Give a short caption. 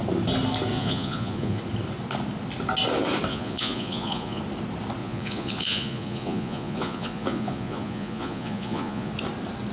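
Close-miked eating by hand: wet squishing of rice in its starch water between the fingers, rice water dripping back into a metal plate, and chewing of rice and small fish curry, in irregular short bursts.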